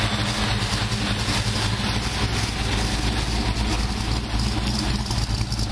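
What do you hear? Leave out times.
Ford Racing 306 cubic-inch small-block V8 with an E303 cam idling steadily, its exhaust note heard at the tailpipe.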